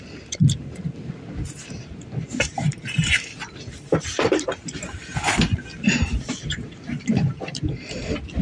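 Raccoon chewing a date: soft, irregular smacking and small crunching clicks.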